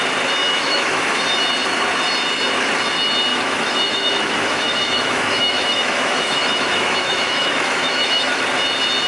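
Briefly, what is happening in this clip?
Forklift engine running steadily.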